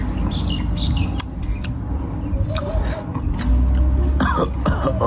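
Wet mouth sounds of a person eating a ripe mango by hand, sucking the flesh off the peel and seed: scattered smacks and slurps over a low steady background rumble. Near the end comes a short vocal sound.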